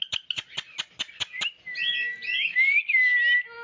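A quick run of about ten sharp clicks over the first second and a half. Then an Alexandrine parakeet gives a whistled, chattering call for about two seconds.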